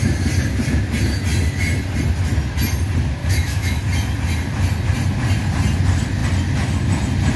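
Loaded coal hopper cars rolling past on steel rails: a steady, heavy low rumble of wheels on track, with frequent clicks and rattles from the wheels and car bodies.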